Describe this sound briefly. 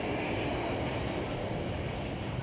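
Container freight train wagons rolling past at close range, steel wheels running over the rails in a steady noise.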